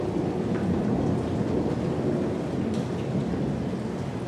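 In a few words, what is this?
thunderstorm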